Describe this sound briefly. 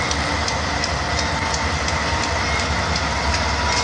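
CSX freight train crossing a steel girder bridge: diesel locomotive engines running with a steady low drone and wheels clicking over the rails.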